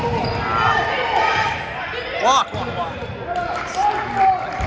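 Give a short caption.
A basketball being dribbled on a hardwood gym floor, short bounces echoing in a large gym, with voices calling out over them throughout.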